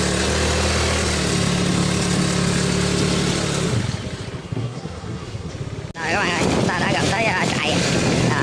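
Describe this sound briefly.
Motor scooter engine pulling away and riding at low speed, its note rising and falling with the throttle.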